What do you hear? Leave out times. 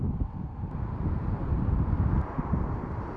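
Strong, gusty wind buffeting the microphone over the rushing roar of jet airliner engines landing and on approach.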